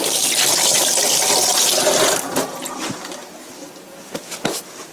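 Water running from a tap for about two and a half seconds, then fading away, followed by a few light knocks.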